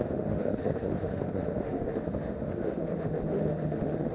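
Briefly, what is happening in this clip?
Electric ducted fan of an E-flite Viper 90 jet spooling down on the landing flare, its whine falling steadily in pitch.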